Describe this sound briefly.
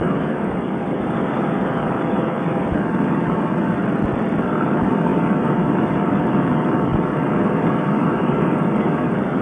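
Fresh Breeze Monster paramotor engine and propeller on a trike running steadily in flight, a dense, even rush.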